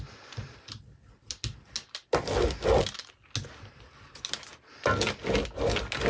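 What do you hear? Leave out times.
Rubber brayer loaded with paint rolled back and forth over crumpled brown kraft packaging paper, making a rough, crinkly, tacky rolling noise in several bursts, with clicks and knocks in between.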